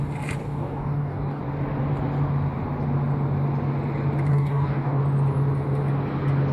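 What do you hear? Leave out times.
A steady low mechanical hum with faint rubbing and wiping as a cotton rag is run along the edges of a wet window and a squeegee is drawn across the soapy glass.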